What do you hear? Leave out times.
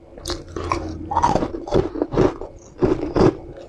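Close-up crunching and chewing of hard frozen green ice pieces: a dense, uneven run of sharp crunches as they are bitten and chewed.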